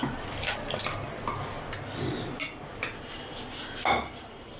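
A spoon scraping and clinking against a kadhai as curry is scooped out and served into a bowl: a string of light clinks, with one louder clink about four seconds in.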